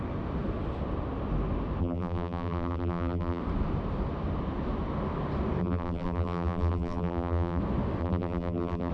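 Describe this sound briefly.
Steady low rumble of road traffic on the bridge overhead.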